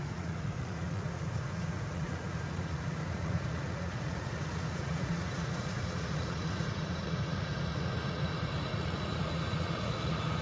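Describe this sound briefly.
Kubota DC-105X combine harvester's diesel engine running steadily while it harvests rice.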